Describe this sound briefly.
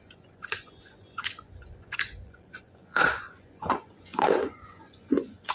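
A person chewing and crunching hard pieces of baked, dried clay.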